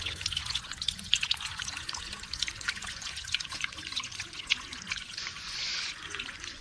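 Water trickling and splashing down a stacked-stone garden waterfall into a small pond, a steady dense patter of many small splashes.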